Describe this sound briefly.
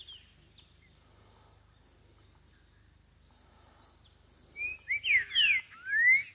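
Green-winged saltator (trinca-ferro) singing loud phrases of clear, quick whistled notes.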